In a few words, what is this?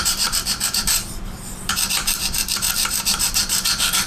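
knife sharpener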